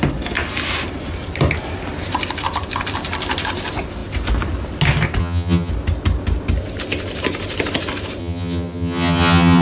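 Seasoning rub shaken from a plastic shaker onto a raw brisket on a sheet pan: a run of quick small ticks and rattles, broken by a few sharper clicks of the shaker and gloved hands. A steady low noise comes in near the end.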